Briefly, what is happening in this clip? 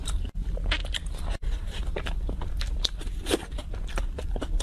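Close-miked eating sounds: chewing, with many small irregular clicks and smacks, and biting into a soft chilled filled bun (ice bread), over a steady low hum.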